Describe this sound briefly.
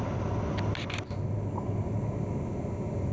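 Towboat's diesel engines droning steadily across the river, with a few faint knocks of handling now and then.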